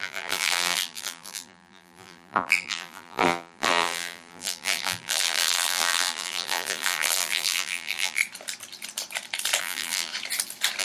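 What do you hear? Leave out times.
Packaging of a 2014-15 SP Game Used hockey card box being torn open and handled: irregular crinkling, rustling and sharp clicks of wrapping and cardboard.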